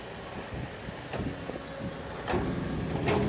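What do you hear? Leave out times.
Steady low engine hum, with a few brief knocks.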